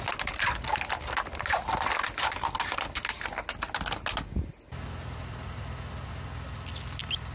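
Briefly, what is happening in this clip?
Car tyre rolling slowly over and crushing soft and crunchy things: plastic cups of water beads, slime and a block of jelly. Each crush gives bursts of crackling and squishing over a steady low engine hum.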